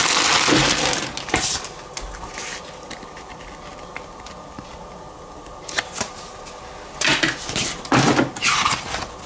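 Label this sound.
packaging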